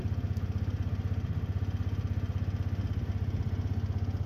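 Vehicle engine running steadily under way, with a fast, even throb.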